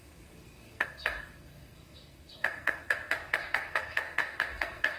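Mallet striking a steel chisel to carve the wood of a red-bud ficus bonsai trunk: two knocks about a second in, then a quick run of about fourteen blows, some five a second, each with a short metallic ring.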